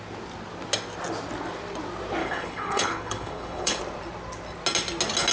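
Spoon and fork clinking against ceramic plates while eating: a few single sharp clinks a second or so apart, then a quick run of clinks near the end.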